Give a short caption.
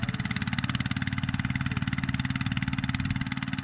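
Single-cylinder diesel engines of two-wheel walking tractors running steadily as they haul loaded trailers.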